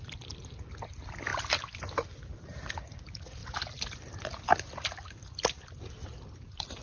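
Shallow muddy water on a drained pond bed: soft trickles and small splashes, with a scattering of short sharp ticks and drips.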